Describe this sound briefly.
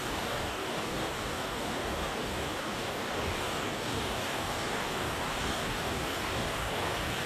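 Rushing airflow and turbine noise picked up by the onboard camera of an RC turbine jet in flight: an even rush with no distinct tones.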